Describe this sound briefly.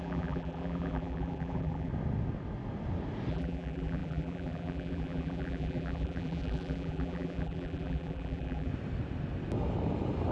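Wind rushing over the microphone of a motorbike rider, over the low running of the motorbike's engine and road noise.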